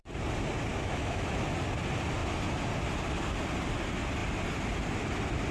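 Heavy surf breaking over a rocky shore, a steady rushing wash of whitewater, with wind buffeting the microphone. The sound cuts out for a split second near the start.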